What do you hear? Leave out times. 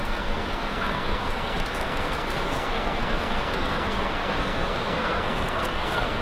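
Steady loud rushing outdoor noise with a jittery low rumble, with a few brief faint high chirps over it.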